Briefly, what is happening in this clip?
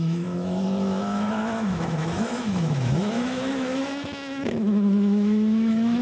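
Rally car engines at full effort on a gravel stage: after a quiet start, an engine comes in suddenly, its pitch climbing in steps and dropping at each upshift as the car accelerates, over a hiss of tyres on gravel.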